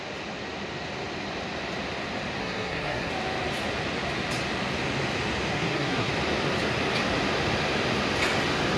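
A W7 series Shinkansen train pulling out of the station, its running noise growing steadily louder as it gathers speed past the platform.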